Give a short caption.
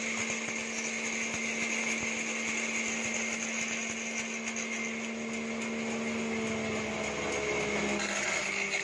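Band saw running with a steady hum, its blade hissing as it cuts through a wooden plank.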